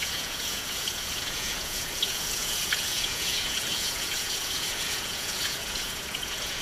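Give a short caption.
Water spraying steadily from a handheld tub sprayer onto a dog's wet coat and into the grooming tub, with a couple of brief knocks.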